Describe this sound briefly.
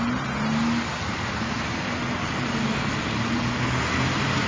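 A car driving: steady road noise with a low engine hum.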